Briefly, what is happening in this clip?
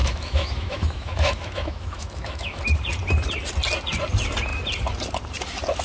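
Jindo puppies playing and mouthing, giving short high-pitched squeaks and whines in several little runs, with soft thumps and scuffles close to the microphone.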